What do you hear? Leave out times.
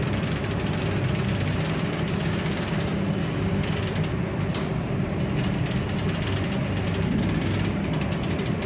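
Industrial machinery running steadily, a constant low hum with a rattle, with a few sharp metallic clicks now and then.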